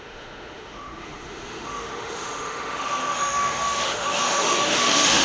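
ATR twin turboprop airliner on final approach, its engines and propellers growing steadily louder as it closes in low overhead. A steady high whine runs through the sound.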